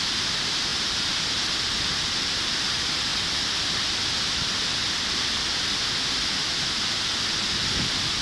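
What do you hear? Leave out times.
Steady rush of river water pouring over a low concrete weir into a churning pool, with three brief low thumps.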